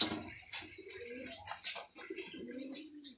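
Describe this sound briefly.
Java sparrows calling: a run of short, sharp chips and clicking notes mixed with a few low, warbling notes, with brief pauses.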